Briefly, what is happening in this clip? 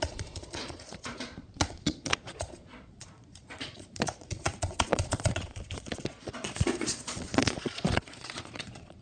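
Paper rustling and crinkling as sheets are handled, with scattered irregular clicks and taps.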